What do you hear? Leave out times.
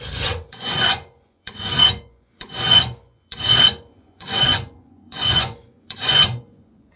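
Hand file rasping on the cast metal body of an old hand drill.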